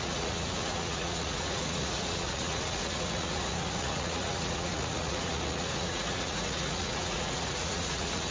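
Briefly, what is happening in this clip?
Small portable rice thresher running steadily, its drum threshing the bundles of rice stalks held against it.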